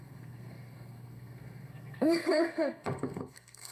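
A girl laughs briefly about two seconds in, then a few knocks follow as a water bottle is set down on a wooden table.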